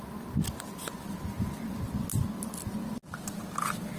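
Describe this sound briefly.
Knife blade whittling a small wooden stick to a point.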